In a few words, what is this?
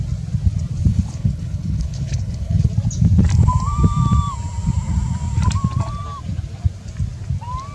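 monkey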